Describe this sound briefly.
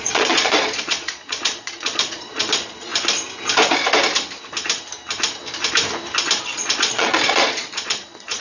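Homemade revolver-cylinder automatic cigarette-making machine running, filling filter cigarettes with moist kretek tobacco: continuous rapid mechanical clicking and clattering.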